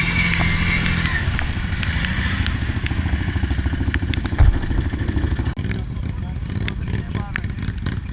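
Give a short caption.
ATV engines running as quads drive through flooded trail water, with water splashing and churning around them and a few sharp knocks.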